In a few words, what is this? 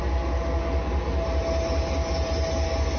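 freight train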